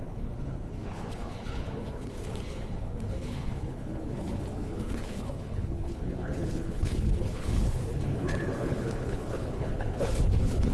09.10.2010 Markthale - exhibition
walking around a art exhibition around the markthale